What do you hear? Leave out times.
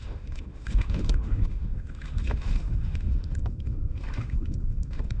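Sea water splashing and sloshing beside a small boat, over a low rumble of wind on the microphone, with scattered knocks and splashes.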